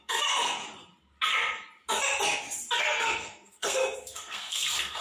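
Water splashing during a toddler's bath: a run of about seven short splashes, each starting suddenly and dying away, onto a tiled bathroom floor.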